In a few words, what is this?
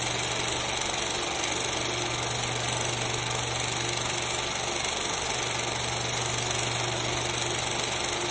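recording noise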